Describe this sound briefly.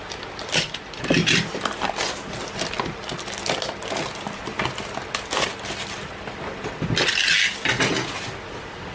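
Plastic shrink wrap being slit with a blade and peeled off a cardboard box: irregular crinkles and crackles.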